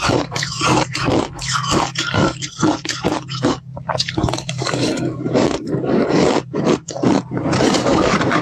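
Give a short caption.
Metal spoon stirring, scraping and scooping through a bowl of slushy ice, with dense, irregular crunching of the ice crystals.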